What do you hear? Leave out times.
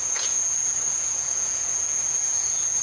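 Insects in the forest keep up one steady, high-pitched trill.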